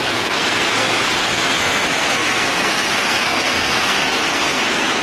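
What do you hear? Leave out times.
Steady rushing water, an even hiss with no change in level.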